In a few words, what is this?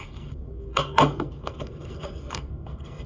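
scissors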